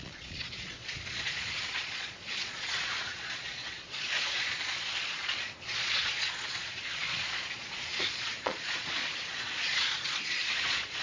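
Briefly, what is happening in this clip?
Hand tools scraping and rubbing across a fresh concrete slab during finishing: a continuous rough scraping that keeps swelling and easing.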